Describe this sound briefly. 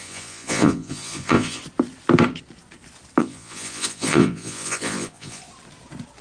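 Slime being pressed, stretched and poked by hand, making irregular sticky clicks, crackles and pops as air pockets burst. It starts faint and sparse and grows denser.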